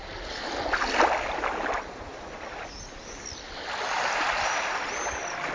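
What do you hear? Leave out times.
Small waves washing onto a sandy beach, in three surges of wash, the last the longest.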